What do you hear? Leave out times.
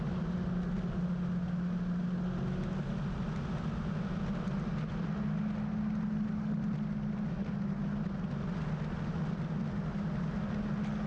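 Motorcycle engine running at a steady road speed, its note rising and easing slightly a few times, under heavy wind noise on the bike-mounted camera's microphone.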